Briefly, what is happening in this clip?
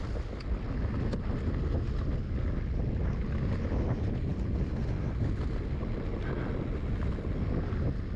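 Wind rumbling on the camera microphone as a Specialized Turbo Levo electric mountain bike rides down a trail, with tyre noise and the bike rattling and knocking over rough ground.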